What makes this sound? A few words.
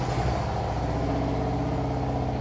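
motorcycle engine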